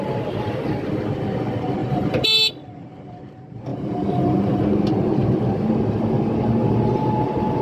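A road vehicle running along, its engine and road noise steady, with one short, loud horn toot about two and a half seconds in. The noise dips for about a second after the toot, then picks back up.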